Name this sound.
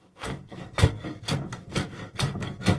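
mallet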